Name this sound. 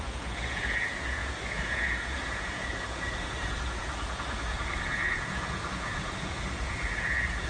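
frog calls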